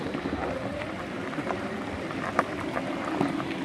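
Segway personal transporters rolling over a gravel path: steady tyre noise with the crunch and crackle of small stones, and a sharper click about two and a half seconds in.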